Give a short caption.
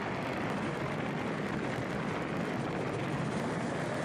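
Arctic Cat three-cylinder two-stroke snowmobile running steadily under way across lake ice, heard through heavy wind noise on the sled-mounted camera's microphone. A primary-clutch problem, which the owner diagnosed, had the engine over-revving on these passes.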